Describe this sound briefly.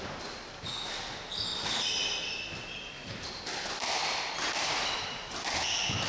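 Squash rally in a hall.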